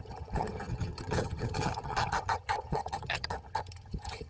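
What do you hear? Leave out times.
Muffled underwater sound picked up by a diving camera.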